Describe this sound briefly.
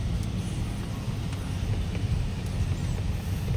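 Road noise inside a moving car.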